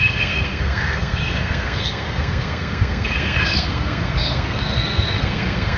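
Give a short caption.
Birds calling now and then, short high chirps and brief whistled notes, over a steady low rumble.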